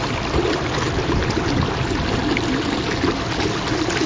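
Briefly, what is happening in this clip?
Water trickling and lapping along a kayak's hull as it moves over the river.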